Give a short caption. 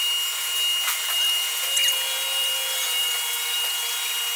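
CNC milling machine in four-axis milling.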